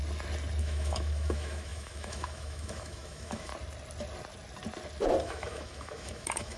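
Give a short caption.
Wooden chopsticks stirring and prodding chicken pieces and lemongrass in a metal cooking pot.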